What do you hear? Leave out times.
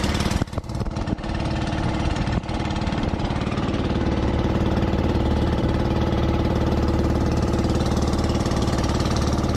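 A bangka outrigger boat's engine running steadily with an even, low throb.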